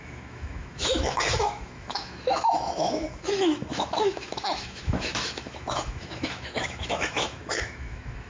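Baby making short coos, breathy chuckles and cough-like sounds in irregular bursts, mixed with bumps and rustles from close handling.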